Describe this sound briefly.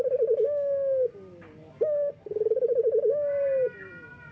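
Male Barbary dove (puter) cooing repeatedly in breeding condition, calling to a female.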